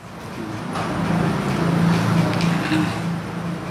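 Low rumble of a running engine, building over the first two seconds and easing slightly toward the end.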